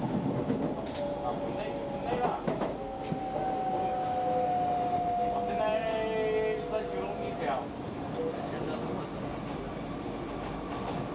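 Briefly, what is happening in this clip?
Inside a Kawasaki C151B metro train car under way: a steady rumble of wheels and running gear on the track.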